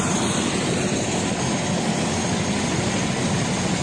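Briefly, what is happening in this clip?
Turbine helicopter running on the ground with its rotor turning: a loud, steady rotor and engine noise with a high turbine whine.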